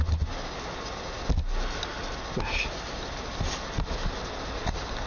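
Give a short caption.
Steady loud hiss from a computer microphone, with scattered low thumps and a few clicks from typing on the keyboard.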